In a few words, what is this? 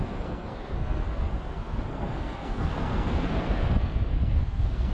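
ocean waves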